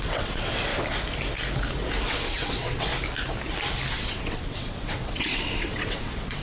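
Eating by hand: fingers squishing and mixing soft rice on a metal plate, with wet chewing and lip smacks as short irregular clicks several times a second.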